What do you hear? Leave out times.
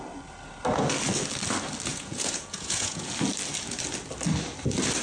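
Kittens playing: irregular rustling and crinkling of a fabric play tunnel, with scampering and scuffling on the floor and cat furniture. It comes in bouts with short quieter gaps between them.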